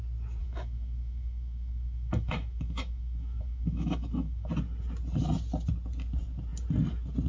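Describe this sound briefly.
Fingers handling a small rubber puzzle eraser shaped like a pizza slice: scattered light clicks, taps and rubbing as its pieces are pulled out and pressed back in.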